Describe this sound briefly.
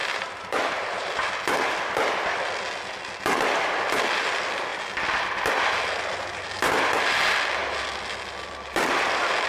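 Aerial fireworks bursting in quick succession.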